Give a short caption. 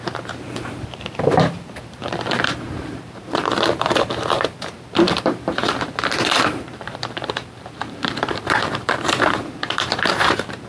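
Metallised anti-static bags crinkling in irregular bursts as they are handled and opened.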